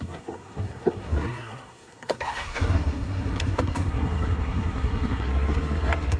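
Scattered clicks and knocks, then a farm vehicle's engine starts about two and a half seconds in and runs steadily with a deep, even rumble.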